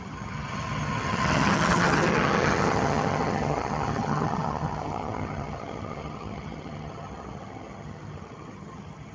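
A passing vehicle: its noise swells to a peak about one and a half seconds in, then slowly fades away.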